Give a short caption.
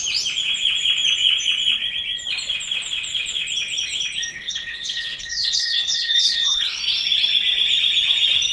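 Spanish timbrado canaries singing without a break: rolling trills of fast repeated notes, glides and clear held whistles.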